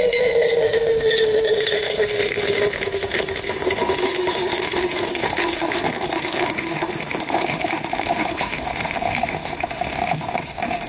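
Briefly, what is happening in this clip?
Freshly boiled water poured in a thin stream from an MSR WindBurner stove pot into a paper-filtered pour-over coffee cone.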